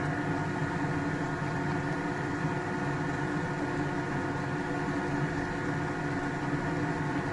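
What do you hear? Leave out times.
Steady mechanical hum made of several held tones over a low rumble.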